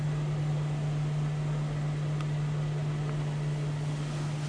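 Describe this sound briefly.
A steady low electrical or mechanical hum, unchanging in pitch, over a faint hiss of room noise.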